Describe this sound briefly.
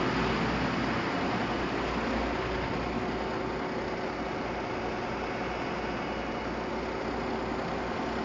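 John Deere tractor engine running steadily at a fast idle, driving a grain auger that is unloading shelled corn, with a constant rush of machinery noise.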